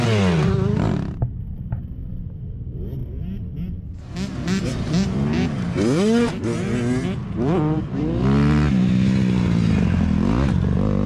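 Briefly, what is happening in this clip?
Youth motocross dirt bike engines revving hard as the bikes race past, the pitch sweeping up and down with the throttle and gear changes.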